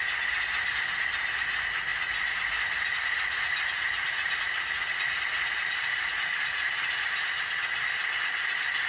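HO scale model freight train running on Kato Unitrack: a steady whirring rattle of small wheels and motor on the track.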